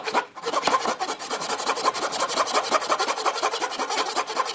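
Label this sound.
handsaw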